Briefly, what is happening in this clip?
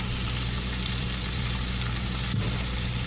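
Seasoned fish fillets sizzling in oil in a cast-iron skillet, a steady hiss with small pops and crackles.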